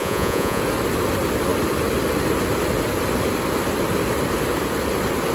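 Water pouring over a low weir and churning in the pool below, a steady rushing noise.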